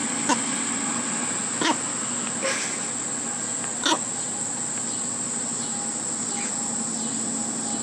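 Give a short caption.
Crickets trilling steadily at a high pitch.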